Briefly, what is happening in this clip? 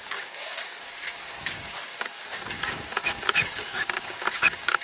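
Clicks and knocks of handling, with a cordless drill driving screws into a plywood hatch top in short runs.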